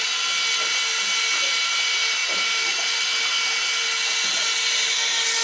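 Electric jigging reel's motor whining steadily as it winds line, over a constant hiss; the whine drops out briefly near the end.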